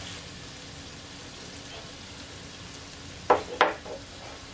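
Cubes of hanwoo beef striploin sizzling on an electric grill pan, a steady frying hiss. About three seconds in, two short sharp clacks sound close together.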